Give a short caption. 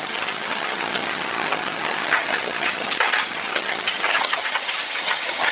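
Hailstorm: hail and rain falling hard, a dense run of sharp clicks from hailstones striking, over a steady hiss of rain.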